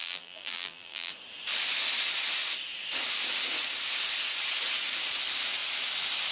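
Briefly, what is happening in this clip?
Compressed air hissing out of a gravity-feed spray gun, blowing dust off freshly painted plastic before the next coat.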